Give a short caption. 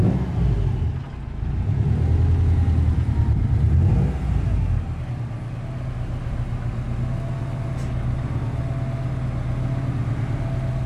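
2004 Subaru Impreza WRX STI's turbocharged 2.5-litre flat-four engine running, its note rising and falling as it is revved, breaking off abruptly a few times.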